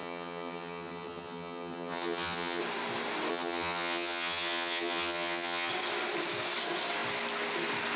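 Water spraying from a hose onto a car's painted body: a steady hiss of spray that starts abruptly about one and a half seconds in. A steady low hum runs underneath.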